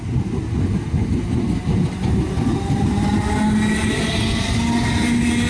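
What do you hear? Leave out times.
Southern Class 455 electric multiple unit pulling away, its traction motors whining in several tones that climb in pitch as it accelerates, over a heavy rumble of wheels on the rails.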